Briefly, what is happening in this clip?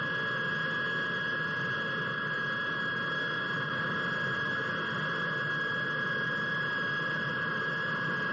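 Morane-Saulnier MS.760 Paris light jet taxiing towards the listener.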